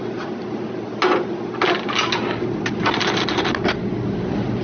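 A screwdriver backing a screw out of a steel PC case's rear slot-cover bracket: a series of short metallic clicks and scrapes, with a quick run of ticks near the middle.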